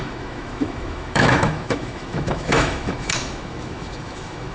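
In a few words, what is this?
mixer grinder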